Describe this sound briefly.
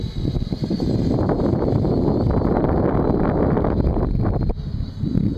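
Wind buffeting the microphone in irregular gusts, a loud low rumbling rush that swells and dips.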